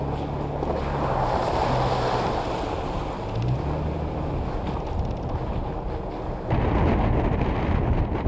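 Off-road vehicle's engine running and revving, heard through a hood-mounted camera with heavy wind and driving noise on the microphone. About seven seconds in, the sound cuts abruptly to a louder, rougher run.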